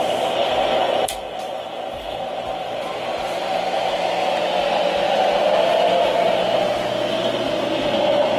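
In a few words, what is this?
noise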